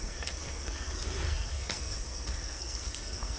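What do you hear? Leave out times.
A steady high-pitched insect drone.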